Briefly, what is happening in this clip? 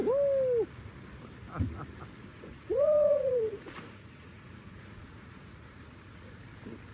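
Water jets of a large fountain splashing steadily.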